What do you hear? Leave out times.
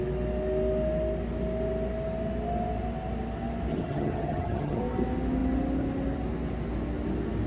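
Mitsubishi GTO-thyristor VVVF inverter and traction motors of a Keikyu 600 series train, heard from inside the car as it accelerates: a whine of several tones that climbs slowly in pitch in steps, over a steady hum and the low rumble of the running gear.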